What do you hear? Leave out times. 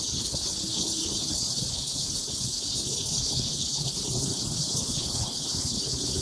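Outdoor ambience among bamboo: a steady high-pitched insect chorus, with wind and rustling leaves underneath.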